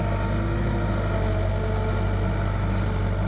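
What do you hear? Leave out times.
John Deere 320 skid steer loader's diesel engine running steadily as it drives across the yard: a constant low drone, with a higher tone that comes and goes.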